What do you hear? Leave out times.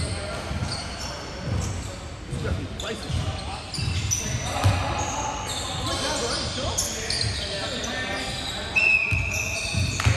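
Basketball being bounced on a hardwood court in a large echoing hall, with repeated thuds and indistinct players' voices.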